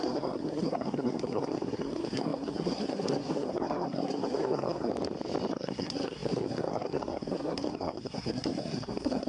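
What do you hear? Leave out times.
Steady wind buffeting the microphone.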